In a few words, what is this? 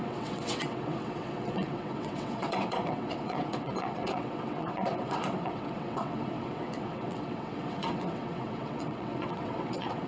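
clamps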